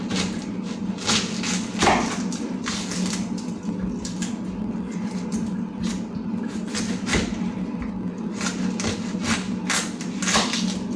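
Knife slicing an onion, striking the chopping board in irregular knocks about once a second, over a steady low hum.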